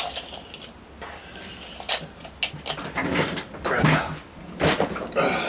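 Small parts and wrapping being handled on a workbench: rustling with a series of sharp clicks, the loudest about two seconds in and twice more near the end.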